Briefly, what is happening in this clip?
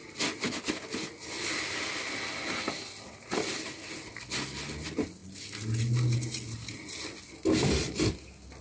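A new car sponge being squeezed and kneaded in thick soapy lather.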